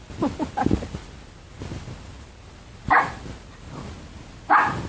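Small dog barking sharply twice, about three seconds in and again near the end, with a few quieter, falling pitched sounds about half a second to a second in.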